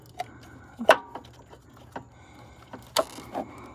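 Scattered clicks and knocks of hard plastic and metal as a hand works an ignition coil pack loose in a cramped engine bay. The loudest knock comes about a second in, with a brief rattle a little after three seconds in and another click near the end.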